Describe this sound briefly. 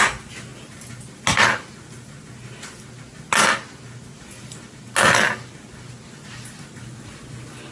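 Sharp clacks of small hard objects knocked or set down on a hard countertop.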